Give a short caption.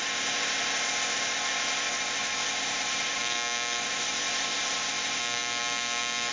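HTP Invertig 221 AC TIG welding arc on a cast aluminum water-pump housing, a steady even buzz as filler rod is fed into the weld.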